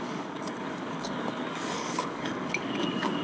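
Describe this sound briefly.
Metal forks clicking and scraping against glass bowls and a metal pan.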